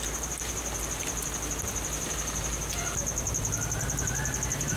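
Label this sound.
insects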